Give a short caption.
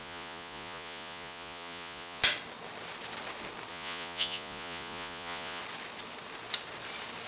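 Metal cutlery clinking against a plate: about seven sharp, scattered taps, two of them close pairs, over a steady background hiss.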